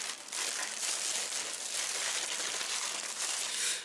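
Packaging crinkling and rustling as it is handled, a continuous crackly rustle with many small clicks.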